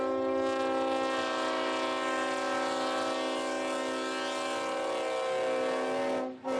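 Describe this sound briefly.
Air horn of an EMD SW1200 switcher locomotive blowing.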